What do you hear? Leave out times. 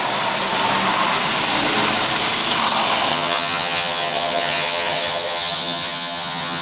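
O-gauge toy trains running on tinplate track: a Lionel diesel and a Marx steam locomotive pulling their cars. The wheels rumble on the rails and the motors whir, growing louder and softer as the trains come close and move away.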